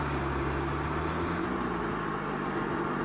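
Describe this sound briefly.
Volkswagen Golf R's turbocharged 2.0-litre four-cylinder engine running as the car drives, its note dipping and rising in pitch several times.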